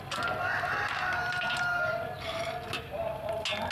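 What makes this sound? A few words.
rooster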